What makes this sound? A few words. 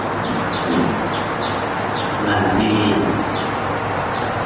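bird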